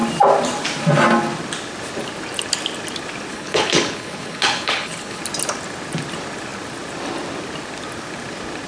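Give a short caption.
Water sloshing and dripping as cooked rice vermicelli noodles are stirred in water in a metal pan.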